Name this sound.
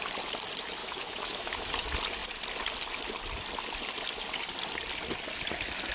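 deep fryer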